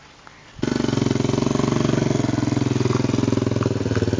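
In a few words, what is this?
motorcycle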